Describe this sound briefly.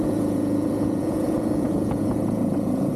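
Royal Enfield Himalayan 450's single-cylinder engine running steadily under way, holding an even pitch with no big revs or gear changes.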